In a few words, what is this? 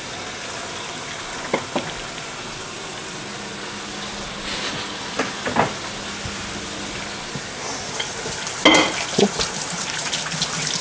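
frying bacon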